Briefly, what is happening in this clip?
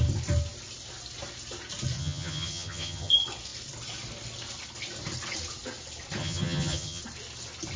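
Kitchen faucet running steadily into the sink.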